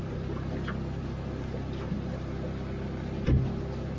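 A steady low hum with one short knock about three and a half seconds in.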